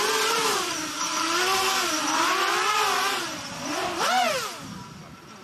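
FPV strike quadcopter flying past, its electric motors whining in a pitch that weaves up and down with the throttle. About four seconds in, the pitch swoops sharply up and back down, and then the sound fades.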